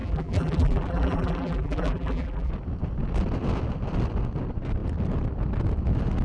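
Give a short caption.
Windstorm gusts buffeting the microphone.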